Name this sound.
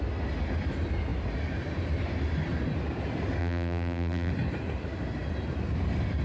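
freight train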